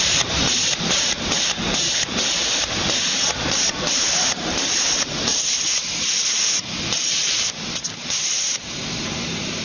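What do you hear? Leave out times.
CNC engraving spindle cutting lettering into a black plastic battery case, a loud steady hiss.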